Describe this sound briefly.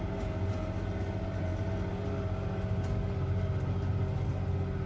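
New Holland 6556S tractor's diesel engine running steadily under load while it tows a tine harrow across the field, heard from inside the cab.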